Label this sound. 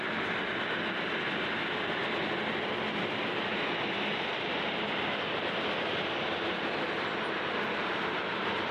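jet engine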